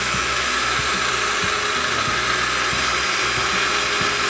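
Electric mixer grinder running steadily at full speed, grinding about half a kilo of dry rice to flour in its stainless steel jar.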